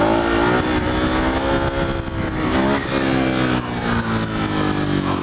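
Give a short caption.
Yamaha R6 sport bike's inline-four engine pulling away through the gears.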